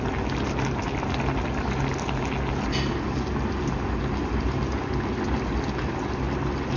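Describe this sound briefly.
Steady sound of moving liquid over a low, steady hum.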